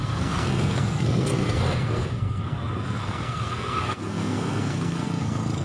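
An engine running steadily, with a shift in its note about three and a half seconds in.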